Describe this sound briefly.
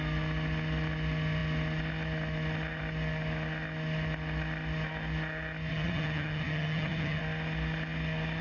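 Electric motor and propeller of an Axion Laser Arrow RC plane running steadily in flight, heard from the onboard camera over a low wind rumble.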